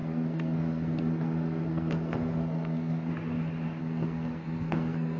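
Steady low machine hum, with a few faint clicks and a sharper knock near the end.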